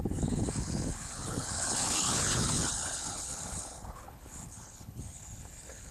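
Radio-controlled 4WD truck running across loose sand, its motor and tyres swelling to loudest about two seconds in and then easing off.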